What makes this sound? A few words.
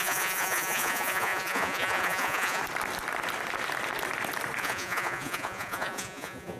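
applause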